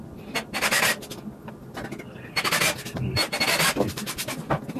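A few short rubbing and scraping strokes of hands sliding over pine boards and the boards shifting against each other. The cordless drill is not running.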